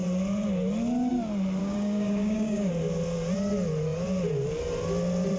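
FPV racing quadcopter's motors and propellers whining in flight, the pitch rising and falling as the throttle changes.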